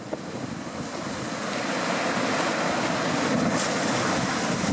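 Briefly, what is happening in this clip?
Storm waves surging and breaking against a river sea wall, with wind buffeting the microphone.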